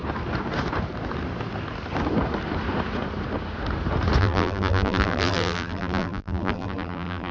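Wind rushing and buffeting the microphone of a moving motorcycle, loudest about four and a half seconds in, with a split-second break in the sound near the end.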